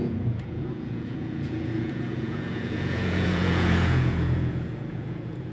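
A vehicle engine rumbling as it passes, swelling to its loudest about three and a half seconds in and fading near the end.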